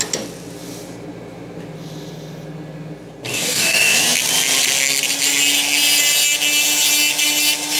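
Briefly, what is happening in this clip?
Small pencil-type die grinder spinning up and grinding on a steel plate: a steady whine under harsh metal-on-metal grinding.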